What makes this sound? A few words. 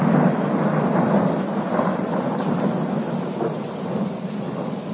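thunder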